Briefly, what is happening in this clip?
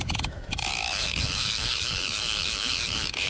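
Jet ski out at sea with rumbling and knocks.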